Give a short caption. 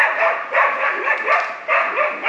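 A tracking dog barking in two long runs of quick, excited yelps, with a short break in between.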